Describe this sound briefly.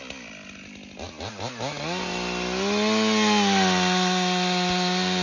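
Chainsaw cutting a deep face notch into a dead snag. It runs at full throttle, drops back and revs up again several times.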